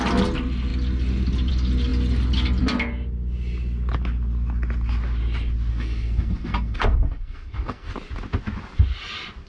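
Hot water running from a motorhome kitchen mixer tap into a stainless steel sink, over a steady low hum. The water stops about two and a half seconds in, the hum about four seconds later, followed by scattered knocks and clicks of handling.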